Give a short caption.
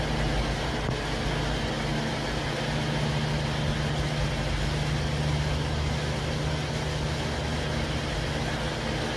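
Steady low hum and hiss of room background noise.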